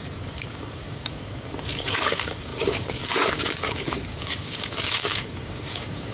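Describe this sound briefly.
Crunching and rustling of forest leaf litter and undergrowth during wild mushroom picking, in scattered crackles.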